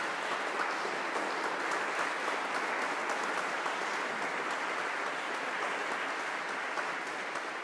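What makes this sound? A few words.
audience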